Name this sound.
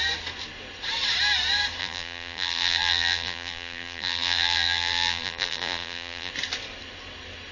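harvester saw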